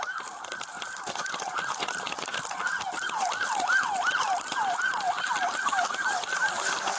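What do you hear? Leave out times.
Police car siren on a fast yelp.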